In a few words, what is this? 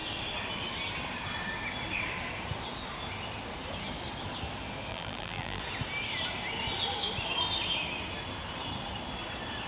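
songbird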